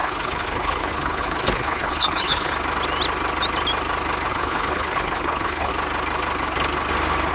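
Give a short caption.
Diesel tractor engine running steadily at a low idle, an even chugging with no change in speed.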